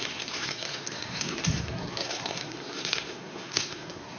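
Plastic piping bag filled with whipped cream crinkling in short, irregular rustles as it is squeezed and folded by hand, with a soft low bump about one and a half seconds in.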